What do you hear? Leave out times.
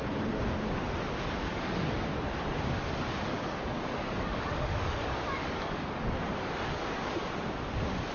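Whitewater river rapids rushing around an inflatable raft: a steady, dense wash of churning water.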